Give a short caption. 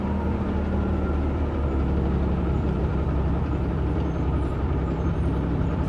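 Cummins LT10 straight-six diesel of a Leyland Olympian double-decker bus running under way, heard from on board.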